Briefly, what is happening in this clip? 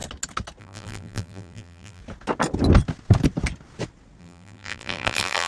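Light clicks and rattles of metal and plastic jig parts being handled on an aluminium extrusion rail, scattered through.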